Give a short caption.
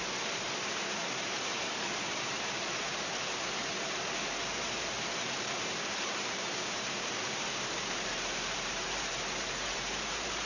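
A sports car's engine idles with a steady low rumble.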